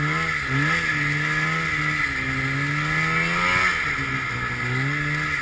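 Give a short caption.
Two-stroke Polaris RMK snowmobile engine running under constantly changing throttle: its pitch rises and falls again and again.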